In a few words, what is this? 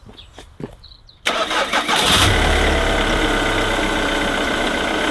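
motorhome engine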